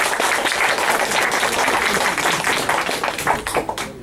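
Audience applauding, steady clapping from many hands that stops abruptly near the end.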